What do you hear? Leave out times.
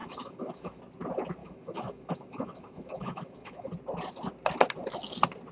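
Steady ticking of a Dent detent (chronometer) escapement fusee pocket watch movement running in its silver case.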